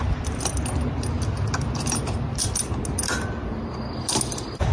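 Hand tool and small metal parts clinking and tapping against a pressure washer's pump fittings as a stuck part is worked at: a scatter of light metallic clicks over a low steady hum, with a sharper clink about three seconds in and a louder clank near the end.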